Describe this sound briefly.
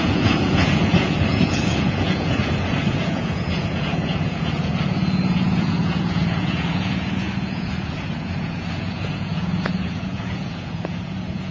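Indian Railways freight train of loaded open-top wagons rolling past at speed: a fast, steady clickety-clack of wagon wheels over rail joints.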